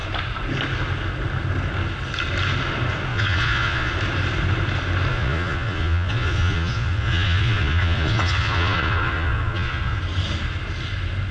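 Ice hockey practice: skate blades scraping and hissing on the ice, with several sharp clicks of sticks striking pucks, over a steady low hum of the rink hall.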